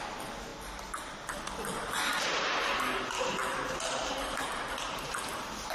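Table tennis rally: the plastic ball clicking sharply off the bats and the table, about a dozen hits at an irregular, quick pace.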